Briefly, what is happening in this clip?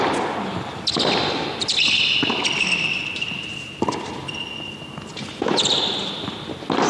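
Tennis rally on an indoor hard court, starting with a serve.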